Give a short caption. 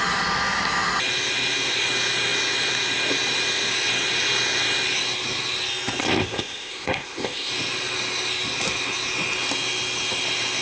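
Heat gun running steadily, a blowing noise with a fan whine.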